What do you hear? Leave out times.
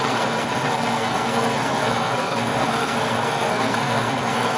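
Metal-working lathe running steadily with a constant hum.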